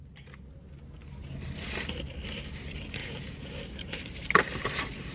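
Plastic packaging and shopping bag rustling and crinkling as a pack of gift bows is taken out and handled, with a few small clicks, over a low steady hum.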